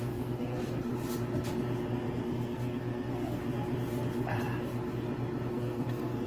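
Steady electric motor hum filling a small room, with a brief soft rustle about four seconds in.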